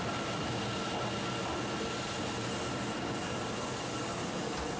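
Subway train moving along the station platform: a steady, loud rumble of wheels and running gear with thin, steady whining tones above it.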